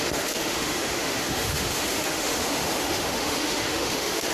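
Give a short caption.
Shallow creek water running over rocks: a steady rush.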